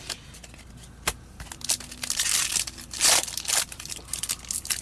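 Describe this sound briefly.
Trading card pack being torn open and handled: the wrapper crinkling and tearing, with the cards clicking against each other.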